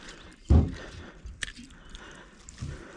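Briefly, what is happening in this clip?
A crappie flopping and thumping against the deck of an aluminum boat, giving several dull knocks.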